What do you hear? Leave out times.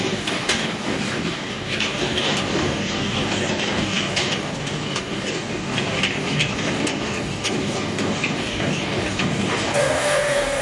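Heavy machinery rumbling with scattered clanks and clatter.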